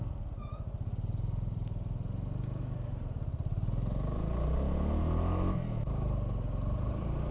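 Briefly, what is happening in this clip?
TVS Apache RTR 200 single-cylinder motorcycle engine running in slow traffic.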